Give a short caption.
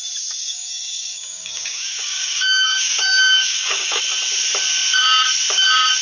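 Compact trim router running with a steady high whine.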